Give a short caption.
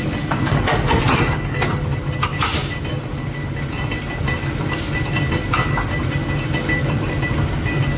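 Mechanical forging press running with a steady low rumble, with irregular metallic clanks as glowing steel bolt blanks are struck in its die.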